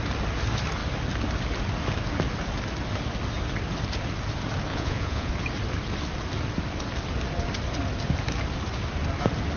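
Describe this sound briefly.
Steady rain falling, with scattered light drop ticks.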